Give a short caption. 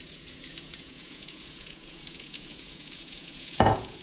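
Potato pancake frying in a pan with a faint, steady sizzle. A series of sharp clinks and knocks runs through it as a plate and the pan are handled to flip the pancake.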